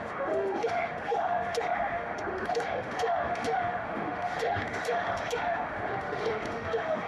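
Ballpark crowd noise: a steady murmur of many voices with scattered shouts and sharp claps dotted through it.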